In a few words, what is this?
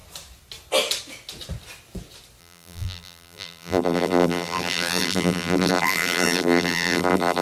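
gull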